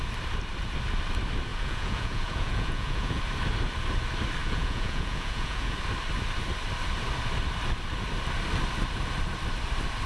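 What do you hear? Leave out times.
Strong storm wind buffeting the microphone of a vehicle-mounted camera near a tornado, a loud, fluctuating low rumble over the noise of the vehicle driving on a wet road.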